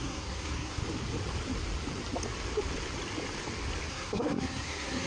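Small stream flowing steadily. About four and a half seconds in comes a short, louder vocal sound.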